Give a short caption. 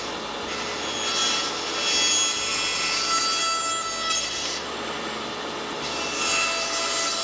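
Bandsaw running with a steady hum while its blade cuts a tight curve through a thick wooden board. The cutting noise comes in four spells as the board is fed into the blade, dropping back to the hum of the running saw in between.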